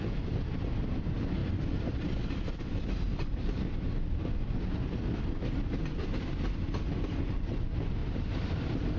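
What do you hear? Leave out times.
Double-stack intermodal well cars of a freight train rolling past close by: a steady rumble of steel wheels on rail, with a constant clickety-clack of wheel clicks running through it.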